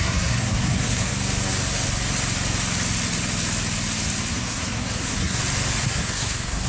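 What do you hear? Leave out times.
Black Shark 800 remote-control slope mower's 764 cc two-cylinder petrol engine running as the machine cuts into tall reeds: a steady, low drone.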